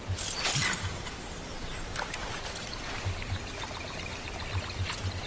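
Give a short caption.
Water trickling and splashing close by, broken by a few sharp clicks.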